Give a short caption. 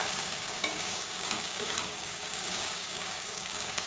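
Vegetables sizzling and bubbling in a cooking pan, with a spoon stirring and clicking against the pan now and then.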